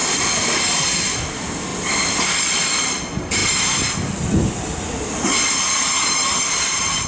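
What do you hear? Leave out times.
Southeastern Class 395 Javelin electric multiple unit running into the station and braking.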